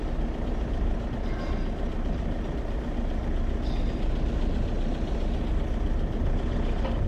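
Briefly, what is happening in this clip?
Motor vehicle engines running nearby, a steady low rumble.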